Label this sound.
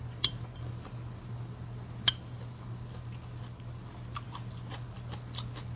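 eating noodles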